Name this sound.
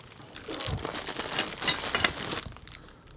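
plastic bag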